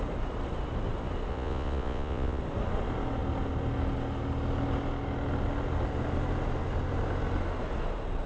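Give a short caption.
Motorcycle engine running under way on a winding road, its note holding steady in stretches and dropping away and returning several times as the throttle is eased and reopened through the corners.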